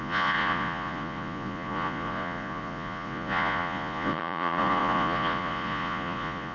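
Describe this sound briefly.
Ice hockey play at the far end of an indoor rink.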